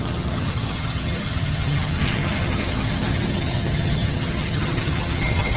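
Street traffic on a slushy, wet road: a steady hiss of car tyres running through melting snow and standing water. A short, thin high beep sounds near the end.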